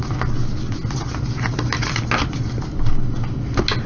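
Stack of chrome trading cards being flipped through by hand, each card slid off the stack with a short papery swish and scrape; the strokes come irregularly, the loudest about three seconds in.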